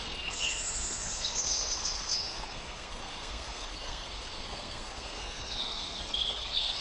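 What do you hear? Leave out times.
Canaries and Lady Gouldian finches chirping: many short high calls, scattered and overlapping, over a steady background hiss.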